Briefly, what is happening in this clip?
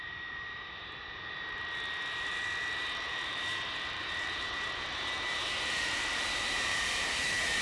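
Lockheed C-5 Galaxy's four turbofan engines coming in to land: a steady high whine that grows louder throughout.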